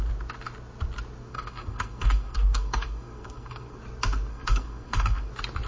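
Typing on a computer keyboard: irregular keystroke clicks at an uneven pace, with some dull low thumps among them.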